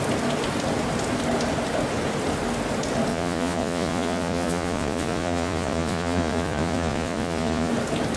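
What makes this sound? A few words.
rain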